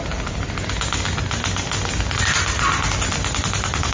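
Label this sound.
wire mesh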